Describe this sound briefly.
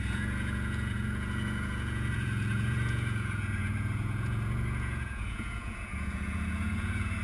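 ATV engine running at a steady low speed while the quad is ridden over a rough dirt trail.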